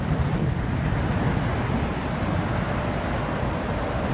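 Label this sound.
wind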